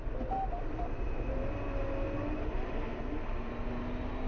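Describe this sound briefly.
John Deere 6215R's six-cylinder diesel engine heard from inside the cab, running as a steady low drone.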